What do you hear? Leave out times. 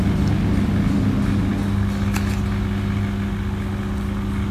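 A kitchen knife slicing through a tomato on a wooden cutting board, with a few short clicks as the blade meets the board, over a steady low hum.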